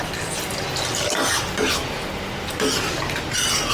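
Water poured into a stainless-steel pot of sambar, then a steel ladle stirring the thick mixture, knocking and scraping against the pot several times.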